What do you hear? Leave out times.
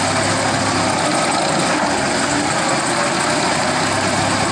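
Land Rover Series engine running steadily at low revs as the truck crawls slowly over mud and rocks.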